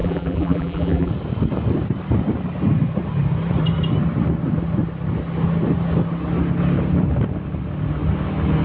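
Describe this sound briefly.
Motorcycle engine running steadily while riding, heard from the bike itself, with wind buffeting the microphone.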